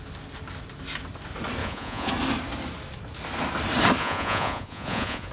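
Clothing and a backpack scraping and rustling against rock as a hiker squeezes through a narrow boulder gap, with a few irregular knocks and scuffs.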